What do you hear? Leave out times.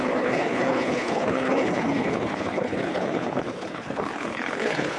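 Kawasaki KXF four-stroke single-cylinder motocross bike engine heard on board, revving up and down as it is ridden hard over a dirt track.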